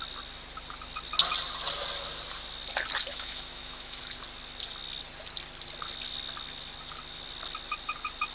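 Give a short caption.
African elephant drinking.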